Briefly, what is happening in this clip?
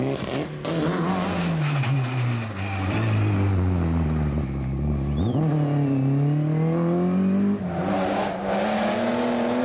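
Hillclimb race cars driven hard one after another, engines revving high. The pitch climbs and drops back again and again with each gear change.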